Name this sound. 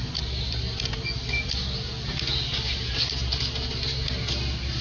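monkey eating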